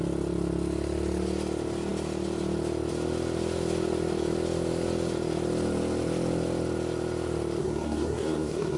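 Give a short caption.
Small ATV (quad bike) engine running while riding, its pitch rising and falling with the throttle.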